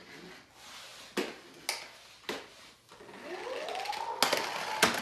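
Small toy car knocked against the wooden floor a few times as it is handled, then sent off across the floor: a whine rises and holds over the noise of its wheels rolling, with two sharp knocks near the end.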